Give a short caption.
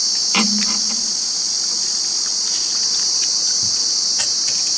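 A steady, high-pitched drone of chirping insects, typical of crickets, runs throughout.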